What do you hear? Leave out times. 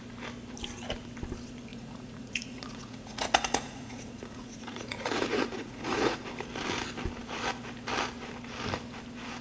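Mouth-close crunching and chewing of packed humidifier frost snowballs: irregular crisp crunches as the frost is bitten and chewed. The frost is wet, not the dry, squeaky kind. A steady low hum sits underneath.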